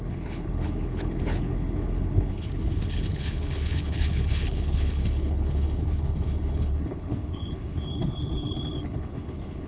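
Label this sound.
car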